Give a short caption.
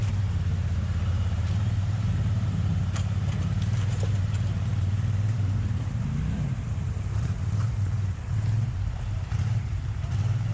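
ATV engine running at low revs while crawling over creek rocks.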